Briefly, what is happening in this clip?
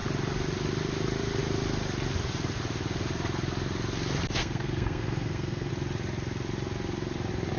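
Honda motorcycle engine running steadily as the bike rides through floodwater, with water swishing and splashing off the front wheel.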